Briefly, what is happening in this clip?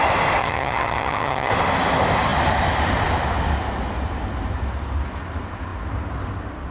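Ex-GNR(I) V class three-cylinder compound 4-4-0 steam locomotive No. 85 'Merlin' approaching and passing at speed with its train.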